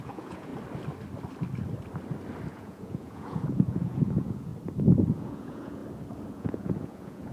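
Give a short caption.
Uneven wind buffeting the microphone aboard a small boat on the water, rising and falling in gusts, with faint distant voices.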